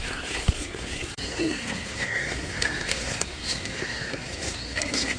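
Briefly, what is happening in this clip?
Knife scraping scales off and cutting a whole fish on a wooden board.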